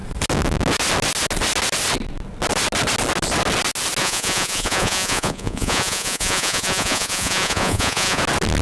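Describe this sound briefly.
Loud, dense crinkling and rustling of trading-card pack wrappers and cards handled right at the microphone, broken by a few brief pauses.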